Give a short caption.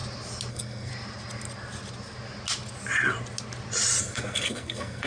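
Batteries and a small plastic battery pack being fitted by hand: scattered clicks and rattles.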